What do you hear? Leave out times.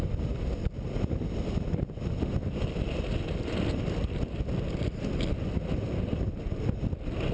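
Steady wind buffeting the microphone, mixed with the rumble of a Blokart land yacht's small wheels rolling over a dirt track, with a faint knock now and then.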